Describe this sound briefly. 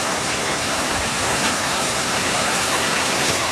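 Shallow floodwater running fast over a road, a steady rushing and trickling.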